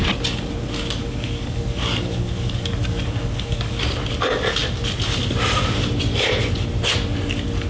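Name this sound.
footsteps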